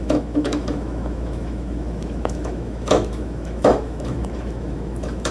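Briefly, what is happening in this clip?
A screwdriver turning the rear thumbscrews of a steel Phanteks Eclipse P300 PC case: scattered light clicks and knocks of metal and handling on the case.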